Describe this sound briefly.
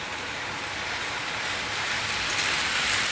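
Hornby live steam model locomotive Papyrus and its long train of coaches running on the layout: a steady hissing rush of steam and rolling wheels that grows louder as the train comes close.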